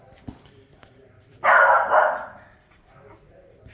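An adult dog barks once, a short, loud bark about halfway through, lasting under a second.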